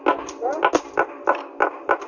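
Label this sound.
hammer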